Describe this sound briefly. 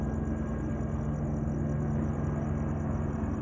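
Steady night ambience: a low, even engine hum under a continuous high, pulsing insect trill.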